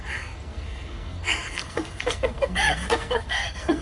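A woman laughing in a run of short, breathy bursts, beginning about one and a half seconds in.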